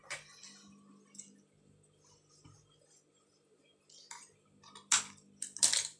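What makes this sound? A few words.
thread snips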